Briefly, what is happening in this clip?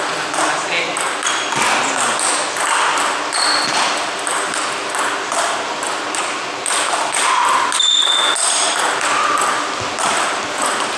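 Table tennis rally: the plastic ball clicking off bats and table in quick, irregular strokes, with voices in the hall.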